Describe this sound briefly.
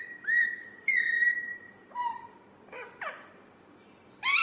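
Alexandrine parakeet calling: short, sharp calls, many falling in pitch, given in quick groups of two to four with short pauses between.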